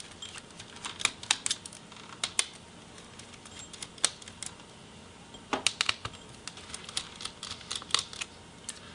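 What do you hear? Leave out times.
Small Phillips screwdriver backing motherboard screws out of a laptop chassis: scattered small sharp clicks and ticks, coming in a few short clusters.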